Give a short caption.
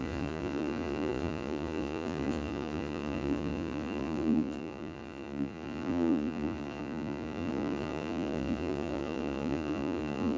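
Passenger train running along the track, a steady rumble of wheels on rails heard from inside the rear of the train, with a faint steady high whine.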